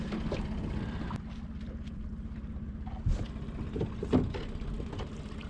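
Small outboard motor running steadily at trolling speed, a low, fast-pulsing drone. Two sharp knocks about a second apart come midway.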